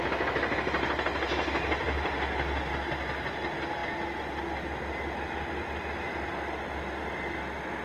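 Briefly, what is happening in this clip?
Amtrak passenger train led by a GE Genesis diesel locomotive passing.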